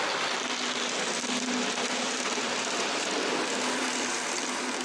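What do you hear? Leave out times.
N-scale model freight train running on the layout.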